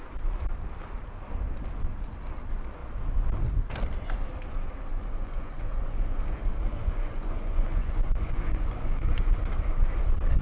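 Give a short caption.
Wind buffeting the bike-mounted camera's microphone while riding, a loud, steady low rumble.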